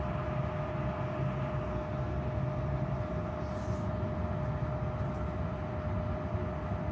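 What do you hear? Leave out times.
Gas furnace running, with burners firing and the combustion inducer blower turning: a steady rushing hum with a constant whine above it.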